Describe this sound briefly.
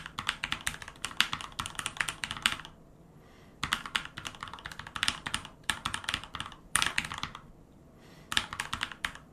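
Fast touch-typing on a Keychron K2 V2 mechanical keyboard with its switches lubed, a rapid stream of key clacks.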